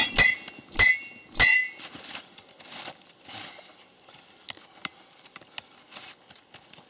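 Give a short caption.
Slide hammer on a steel ground-anchor post striking metal on metal as the post is driven into the ground: sharp clanks with a short ring, about seven in a quick steady run.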